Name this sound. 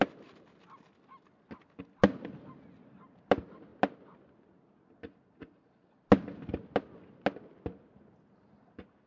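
fireworks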